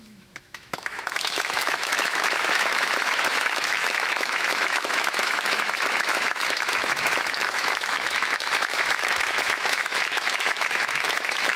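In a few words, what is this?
applause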